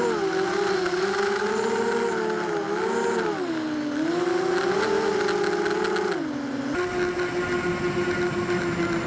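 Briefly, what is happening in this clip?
Small quadcopter's electric motors and propellers whining, the pitch wavering up and down with the throttle.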